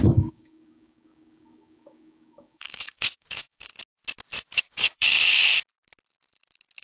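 Plastic lid of a Beautiful 14-cup drip coffee maker knocking shut, followed by a faint steady hum. About two and a half seconds in comes a fast run of clicks and crackles ending in a half-second hiss: the drip brew cycle played back sped up 20 times.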